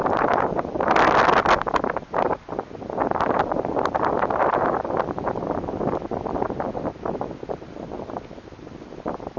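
Wind buffeting the camera microphone in strong gusts with a crackling, rough noise, loudest about a second in and again around the middle, then easing off toward the end.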